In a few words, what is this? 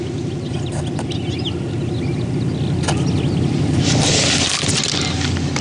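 engine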